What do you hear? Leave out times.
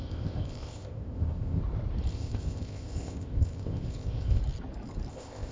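Wind buffeting the microphone on a small boat at sea, a steady low rumble.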